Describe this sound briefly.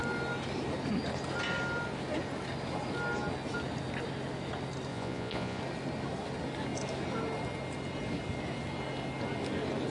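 Outdoor ambience: the indistinct murmur of a crowd of spectators over a steady hum of distant traffic, with a few faint short high tones and small clicks. No pipes or drums are playing.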